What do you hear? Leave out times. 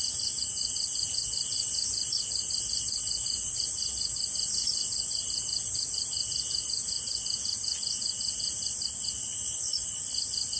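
Night chorus of crickets and other insects.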